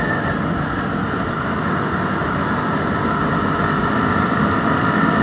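Honda Twister 250cc single-cylinder motorcycle engine running steadily at highway cruising speed, about 100 km/h, mixed with steady wind rush over the microphone.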